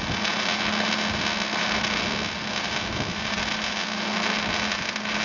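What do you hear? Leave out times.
Electric arc welding on an ATV's steel frame.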